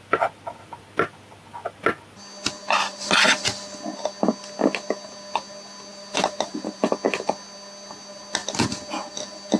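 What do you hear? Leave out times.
Irregular small, sharp clicks and taps of metal tweezers handling tiny surface-mount LEDs, tapping against a circuit board and the workbench while soldering.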